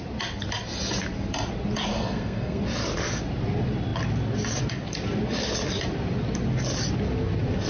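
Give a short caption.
Chopsticks scraping and clicking on a plate as the last Buldak ramen noodles are picked up and eaten, in many short irregular strokes.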